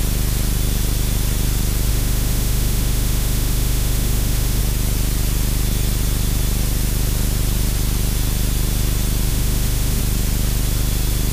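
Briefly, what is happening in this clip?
Steady low drone of a Cessna 172's piston engine and propeller in level flight at constant power, under a constant hiss.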